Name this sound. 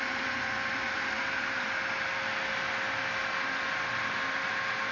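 pump motor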